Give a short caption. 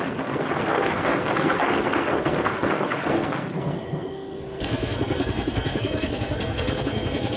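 Storm wind and heavy seas around a container ship.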